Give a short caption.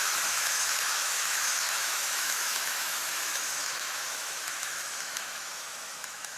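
N-gauge model of a Keikyu New 1000 series electric train running on sectional track: a steady hissing rumble of wheels and motor, with light clicks as the wheels cross rail joints.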